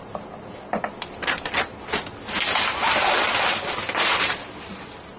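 Packaging being handled: a paper mailer envelope and a plastic zip bag rustling and crinkling, with a few short clicks and taps. The longest stretch of rustling comes in the middle.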